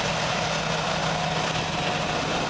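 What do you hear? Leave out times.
Airbus A320 turbofan engines running steadily at idle while the airliner taxis slowly and holds, a constant low hum with a higher whine above it.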